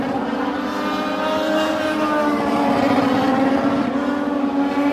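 Legends race cars' Yamaha four-cylinder motorcycle engines running at speed around an oval track, several engine notes rising and falling together as the cars circle.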